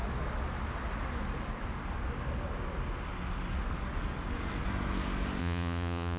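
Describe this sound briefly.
Road traffic heard from a moving car's roof, under a heavy low wind rumble on the microphone.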